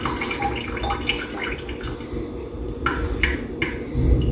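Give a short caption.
Water being squirted from a plastic syringe into a small glass sample bottle: faint liquid sounds with a few light clicks, over a low steady hum.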